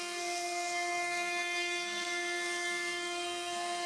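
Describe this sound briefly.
CNC router spindle running at constant speed, a steady high whine over the hiss of the bit carving into wood.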